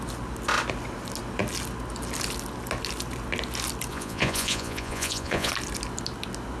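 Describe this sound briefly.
Raw sliced beef being squished and kneaded by hand with egg yolks and black pepper in a bowl.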